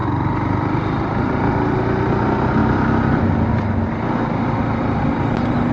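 Motorcycle engine running steadily as the bike is ridden at an even pace, with a constant rush of road and wind noise; the engine note shifts slightly about three seconds in.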